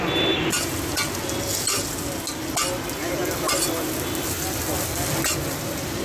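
Tikkis (chana dal and mutton mince patties) sizzling on a large round tawa griddle, with the sharp clink of a metal spatula striking the griddle about seven times at irregular intervals.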